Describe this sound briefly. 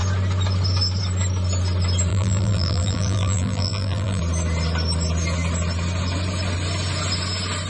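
Heavy diesel earthmoving machinery working: a deep, steady engine drone over mechanical clatter.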